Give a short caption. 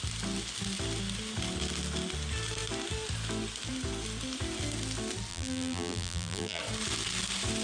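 Rib-eye steaks sizzling on a charcoal grill grate: a steady crackle of fine pops.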